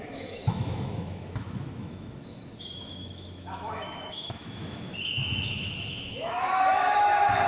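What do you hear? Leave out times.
Volleyball being played in a large echoing hall: sharp slaps of the ball being hit and striking the floor, with a few short, high, steady squeals.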